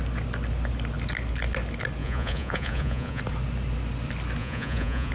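A cat crunching dry kibble: irregular sharp crunches, the loudest bunched about a second in, thinning out later.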